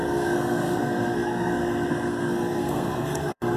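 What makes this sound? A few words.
hum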